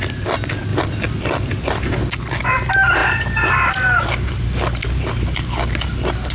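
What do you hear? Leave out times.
A person chewing and crunching a mouthful of food, with many short wet mouth clicks.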